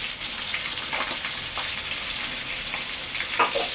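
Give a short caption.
Slices of beef for empal frying in hot oil in a steel wok.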